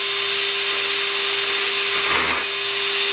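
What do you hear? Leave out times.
Drill press driving a large hole saw down through a clamped plywood board and a walnut and red oak blank, with a shop vacuum running and its hose at the cut; a steady machine whine throughout.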